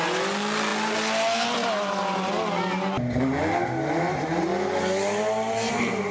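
Four-cylinder hatchback drag cars accelerating hard from the line, engines revving up, dropping at each upshift and climbing again. The engine note changes abruptly about three seconds in.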